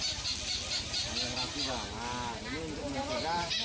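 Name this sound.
poultry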